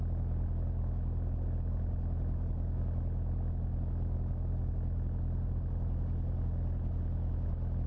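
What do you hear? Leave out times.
Scottish Aviation Bulldog's four-cylinder piston engine idling on the ground, its propeller turning, heard from inside the cockpit.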